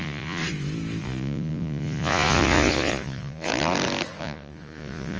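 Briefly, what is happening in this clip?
Motocross dirt-bike engines revving on a track, pitch rising and falling again and again as the riders open and close the throttle over the jumps.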